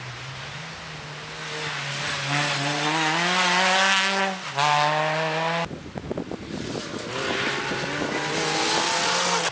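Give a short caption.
Rally cars on a gravel forest stage, engines revving hard as they pass. The pitch climbs and drops again and again with gear changes and lifts, in several short passes that cut abruptly from one to the next.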